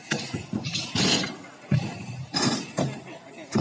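Stunt scooter knocking and clattering on a concrete skatepark: several sharp metallic clacks of the deck and wheels on the ground, the loudest near the end as the rider lands a briflip.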